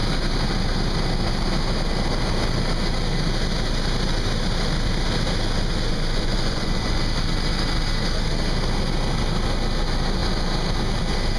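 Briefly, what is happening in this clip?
Helicopter engine and rotor noise heard from inside the cabin in flight, loud and steady, with a faint high whine running through it.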